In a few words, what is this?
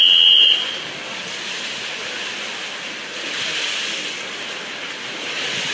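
whistle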